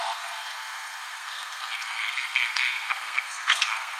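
Distant, indistinct voices over a steady outdoor background hiss, with a short cluster of sharp clicks near the end.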